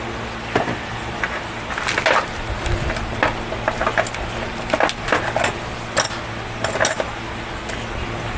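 Hand tools and small metal parts clicking and clinking as they are handled: a dozen or so irregular sharp taps scattered over several seconds.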